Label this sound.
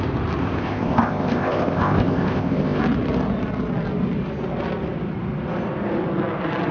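jet aircraft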